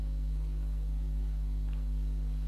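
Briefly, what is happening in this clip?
Steady low electrical mains hum.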